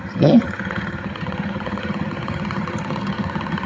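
A single short vocal sound from a person, about half a second in, such as a brief grunt or throat noise, followed by faint steady room hum.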